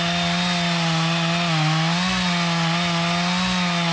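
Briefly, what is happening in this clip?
Two-stroke chainsaw running at high revs, cutting into a mahogany trunk.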